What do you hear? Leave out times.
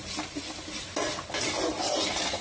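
Chopped vegetables and soaked green peas sizzling as they fry in a metal kadai.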